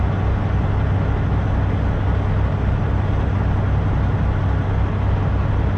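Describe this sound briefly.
Semi-truck diesel engine idling with a steady low hum.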